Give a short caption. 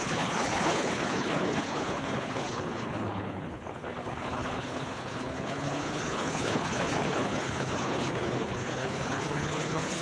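Motorcycle on the move, with heavy wind noise on the microphone.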